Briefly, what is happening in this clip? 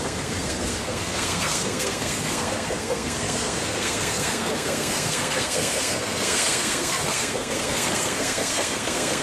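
Loaded railroad flatcars of a freight train rolling past close by: a steady, loud rumble of steel wheels on the rails, with scattered sharp clicks from the wheels and trucks.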